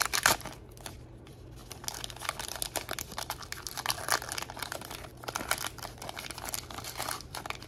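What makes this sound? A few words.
card pack wrapper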